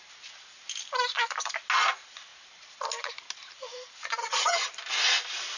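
Screwdriver working the screws out of a microwave oven's sheet-metal casing: short, irregular bursts of squeaking and scraping as the screws turn, with one sharp louder click about two seconds in.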